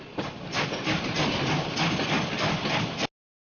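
Steam locomotive chuffing, with hissing puffs about three a second that cut off suddenly near the end.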